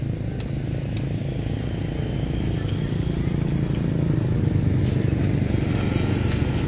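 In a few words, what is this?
vehicle engine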